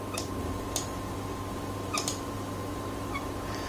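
Steady electrical hum and room hiss, with four faint clicks of a computer mouse.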